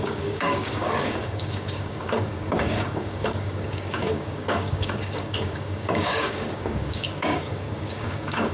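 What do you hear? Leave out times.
Wooden spatula stirring chicken and yogurt in a nonstick pot, knocking and scraping against the pot in irregular clicks.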